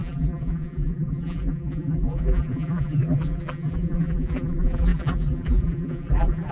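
Steady low hum of an idling boat motor, with faint distant voices and scattered light clicks and knocks on the boat.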